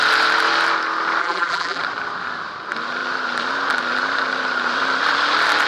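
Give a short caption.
Dirt modified race car's V8 engine heard from inside the cockpit at race speed.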